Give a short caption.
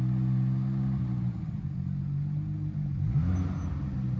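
Nissan Skyline R32 GT-R's twin-turbo RB26 straight-six running while the car is driven in slowly. The revs rise and fall again and again under light throttle.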